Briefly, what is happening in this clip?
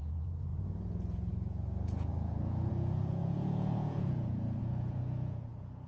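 A motor engine running nearby. It grows louder and rises in pitch.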